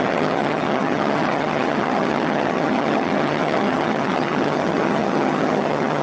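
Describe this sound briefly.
Fast mountain river rushing over rocks in white-water rapids: a steady, loud rush of water.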